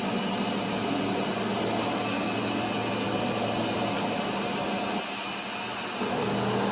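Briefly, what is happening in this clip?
Metal lathe running, turning a hard iron bar with its cutting tool.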